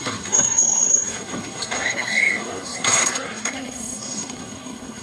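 Ride noise of a 1911 Huntington Standard streetcar rolling slowly: a steady hum and rumble, with two sharp clacks from the wheels and brief high squeaks.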